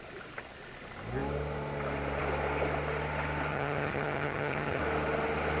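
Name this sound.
outboard motor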